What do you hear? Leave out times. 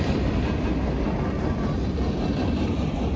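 Empty covered hopper cars of a freight train rolling past, their wheels clacking over the rail joints.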